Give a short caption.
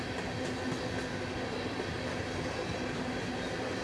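Freight train of coal cars rolling past with a steady loud rumble of wheels on rail. High-pitched wheel squeal comes and goes, strongest through the later part.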